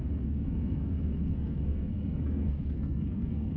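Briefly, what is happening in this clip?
Jet airliner heard from inside the cabin while taxiing: a steady low rumble with a steady high engine whine, and a few light clicks.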